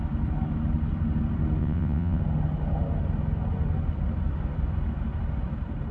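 Aerial ladder fire truck's diesel engine running steadily, with an even low drone.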